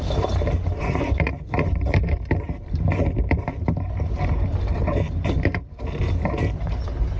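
Wind buffeting the camera microphone aboard a Hobie Tiger F18 beach catamaran, a steady low rumble, with water rushing and many irregular sharp slaps against the boat.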